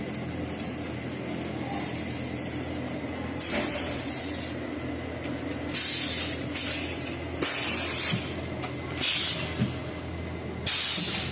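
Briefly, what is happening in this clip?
Steady hum of a keypad-trimming press and workshop machinery.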